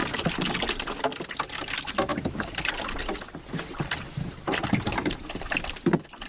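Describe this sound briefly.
Irregular knocks and clatter aboard a small open boat, with water slapping the hull and a steady low wind rumble.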